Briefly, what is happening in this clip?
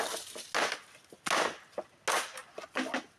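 Machete chopping bamboo.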